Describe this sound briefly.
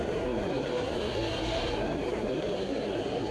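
Steady wind rush over the microphone of a moving Taotao CY150 scooter at road speed, with the scooter's engine running low underneath.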